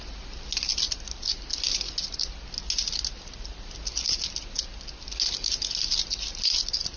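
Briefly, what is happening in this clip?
Cupronickel 50p coins clicking and clinking against each other as they are handled and sorted one at a time, in scattered sharp clicks.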